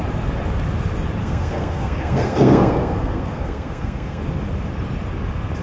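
Night city street ambience: a steady low hum of distant traffic, with one brief, louder swell about two and a half seconds in.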